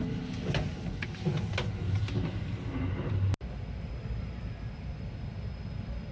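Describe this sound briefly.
Steady low rumble of the Sunrise Seto sleeper train, a 285 series electric train, running on the rails, heard from inside a sleeping compartment.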